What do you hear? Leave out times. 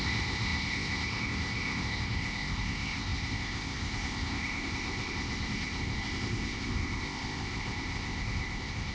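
Ilyushin Il-76MD's four Soloviev D-30KP turbofan engines running steadily. The engine noise is loud and even, with a high steady whine over it.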